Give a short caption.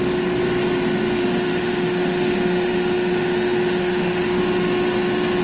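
Ship's deck crane machinery running steadily, heard from inside the operator's cab: a constant hum with several steady tones that do not change in pitch.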